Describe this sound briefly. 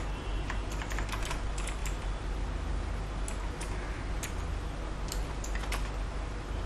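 Typing on a computer keyboard: irregular runs of keystroke clicks with short pauses between them, over a low steady hum.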